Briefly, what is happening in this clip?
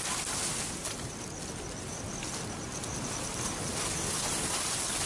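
Savanna grassland ambience.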